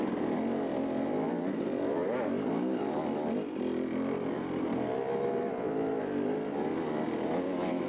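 Dirt bike engine running under way, its pitch rising and falling over and over as the throttle is opened and closed.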